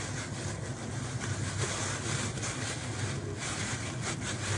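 Steady low hum and hiss of background room noise, with a few faint soft taps and rustles as a sushi roll is rolled up in a bamboo mat.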